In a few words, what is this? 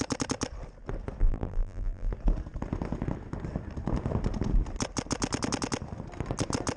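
paintball marker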